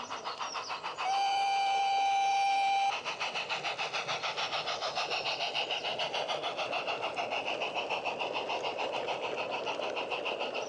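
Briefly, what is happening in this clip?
Small 16mm-scale live-steam narrow-gauge locomotive chuffing rapidly as it hauls a rake of loaded hopper wagons.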